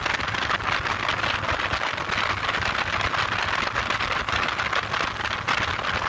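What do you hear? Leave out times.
Cruiser motorcycle engine running steadily at a constant cruising speed, mixed with an even rush of wind and tyre noise.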